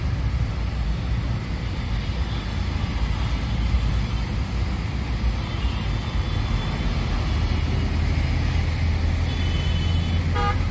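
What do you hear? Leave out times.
Steady low rumble of a bus engine and road noise heard from inside the bus as it creeps through dense traffic.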